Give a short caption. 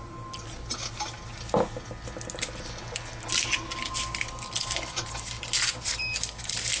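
Crinkling and rustling of a plastic candy wrapper being handled and torn open.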